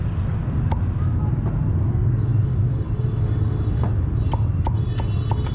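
Meat cleaver chopping roast pork on a thick wooden chopping block: a single sharp chop about a second in, then a quick run of chops in the second half, over a steady low rumble.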